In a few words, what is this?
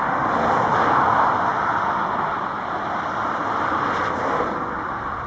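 jet engine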